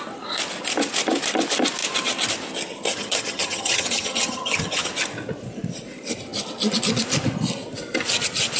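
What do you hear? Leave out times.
Knife scraping the scales off a whole cavalli on a wooden chopping board.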